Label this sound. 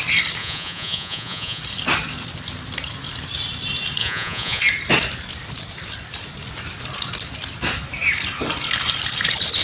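water splashing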